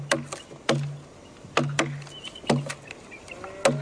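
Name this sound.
wood chopping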